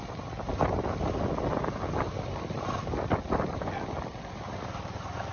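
Motorcycle engine running steadily as it is ridden along a dirt track, heard from the bike itself as a low rumble mixed with wind on the microphone.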